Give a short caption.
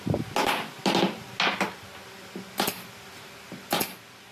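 Pneumatic nail gun firing nails into a wooden frame.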